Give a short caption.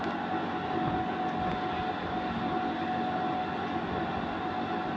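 A steady machine drone with a constant mid-pitched tone running through it, as of a fan or small motor running, with a few faint light clicks.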